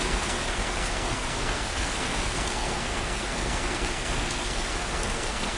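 Steady hiss of splashing water as swimmers churn through an indoor pool.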